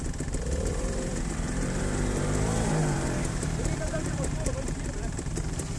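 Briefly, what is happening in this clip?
Trials motorcycle engine running at low revs, the revs rising and falling repeatedly as it is ridden over rocky ground.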